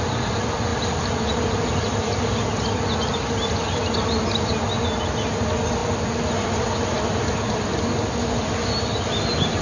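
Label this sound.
honeybee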